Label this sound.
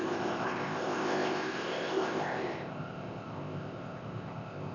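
sandpaper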